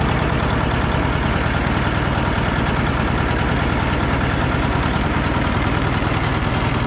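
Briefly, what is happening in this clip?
John Deere 730 Diesel's two-cylinder diesel engine running steadily under load, pulling a culti-mulcher through tilled ground.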